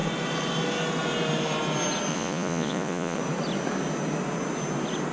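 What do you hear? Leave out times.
Distant E-flite Air Tractor electric RC plane in flight.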